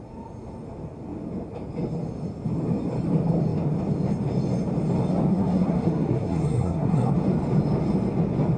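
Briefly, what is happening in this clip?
Electric commuter train running along an elevated viaduct.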